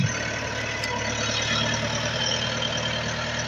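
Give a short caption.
Tractor engine running steadily at low revs.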